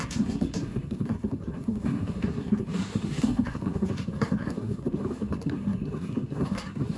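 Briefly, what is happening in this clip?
Handmade toy washing machine running: its small motor hums steadily as the plastic drum turns, with irregular knocking and rattling from the drum and the wet towel tumbling inside.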